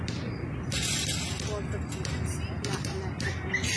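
A basketball bouncing on an outdoor court, dribbled in a steady rhythm of about one bounce every half second or so.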